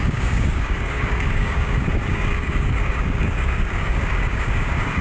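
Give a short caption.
Steady, loud ride noise from a vehicle moving along a road: wind buffeting the microphone, with engine and tyre noise underneath.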